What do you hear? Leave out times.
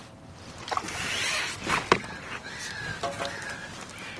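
Water splashing as a hooked goldfish is drawn across the surface and into a landing net, with a few sharp clicks from the tackle.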